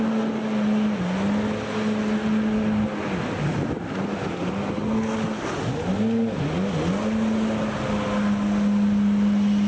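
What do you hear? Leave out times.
Jet ski engine running hard, its pitch dipping and climbing again several times, over the hiss of spray and choppy water.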